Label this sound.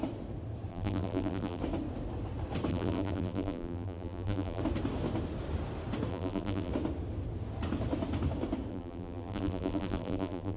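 freight train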